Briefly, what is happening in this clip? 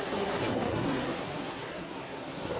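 Ocean surf.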